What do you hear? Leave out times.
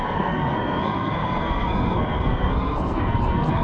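Whitewater rushing and churning around a sit-on-top kayak as it is paddled through rapids, a steady loud wash. A faint wavering whine runs over the water noise throughout.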